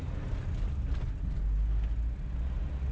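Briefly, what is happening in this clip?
Car cabin noise.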